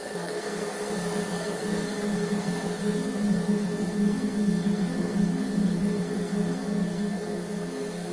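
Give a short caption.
Rescue helicopter running on the ground just after landing: a steady turbine whine over the rotor noise, with no change in pitch.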